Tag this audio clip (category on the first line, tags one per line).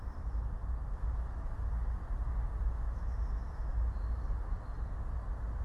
Soundscapes > Nature
nature
field-recording
alice-holt-forest
raspberry-pi
meadow
natural-soundscape
soundscape
phenological-recording